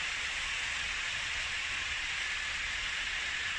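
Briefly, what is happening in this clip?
Märklin H0 model trains running on track laid on a wooden floor: a steady rolling hiss of metal wheels on the rails over a faint low hum.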